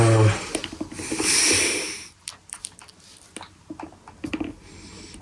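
A man's voice trailing off in a brief hum, then a sharp breath out through the nose about one and a half seconds in, followed by faint scattered clicks.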